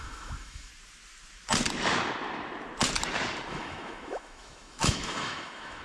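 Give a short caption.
Three shotgun shots fired at flying ducks.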